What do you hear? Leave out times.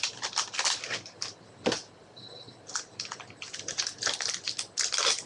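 A stack of Topps Strata football trading cards being shuffled and flipped through by hand: irregular clusters of quick papery swishes and flicks, with short pauses between clusters.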